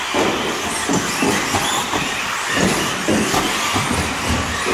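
Schumacher Cat L1 and other 1/10 electric RC off-road buggies running on a carpet track: brushless motors whining up and down in pitch over tyre noise, with a quick irregular run of short knocks and thumps from the cars on the track.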